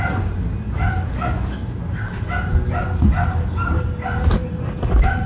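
A dog whimpering in short, high whines, two or three a second. A few knocks come through, the loudest about four and a half seconds in.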